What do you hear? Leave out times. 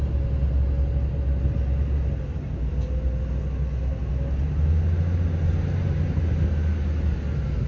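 City bus engine and drivetrain heard from inside the passenger cabin: a steady low rumble that swells and eases as the bus accelerates and slows.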